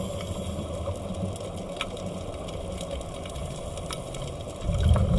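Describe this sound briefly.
Underwater recording of scuba regulator exhaust bubbles.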